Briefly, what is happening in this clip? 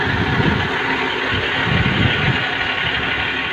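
Diesel engine of a Hitachi hydraulic excavator running steadily.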